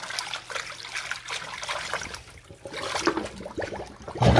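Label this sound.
garbage disposal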